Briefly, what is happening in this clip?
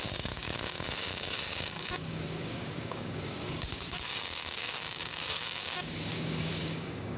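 MIG (wire-feed) welding of nuts onto a steel plate.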